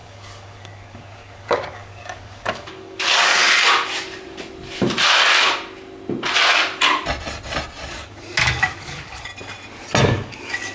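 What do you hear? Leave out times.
Setting ceramic wall tiles: short scraping and rubbing strokes of tile against tile adhesive on the wall, in bursts.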